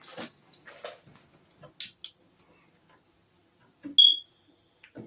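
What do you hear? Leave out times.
Wire and hand tools being handled at an open breaker panel.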